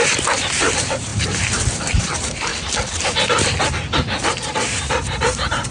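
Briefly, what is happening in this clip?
Standard poodle panting from running, in many short puffs.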